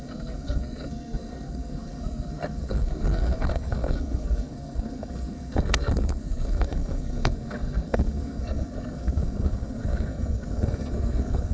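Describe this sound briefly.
Wheelchair rolling along a tarmac path: a steady low rumble with a faint constant whine, broken by knocks and jolts from the surface.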